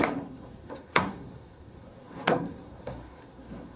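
Three sharp knocks from metal parts of a sandblasting cabinet being handled and fitted, about a second apart.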